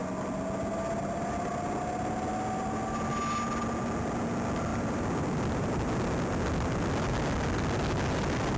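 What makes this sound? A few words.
electric race car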